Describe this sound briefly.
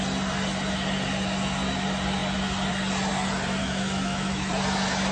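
Hot air brush (blow-dry brush) running, its fan motor blowing with a steady whir and a constant hum.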